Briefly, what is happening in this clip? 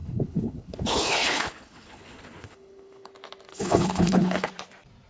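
A car tyre rolling over and crushing objects on asphalt, in a string of separate crunching and cracking bursts.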